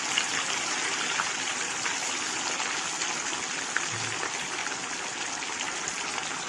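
Boiled taro root (arbi) pieces deep-frying in a large steel kadhai of hot oil: a steady sizzle of bubbling oil, with a few faint clicks as a slotted spoon turns the pieces.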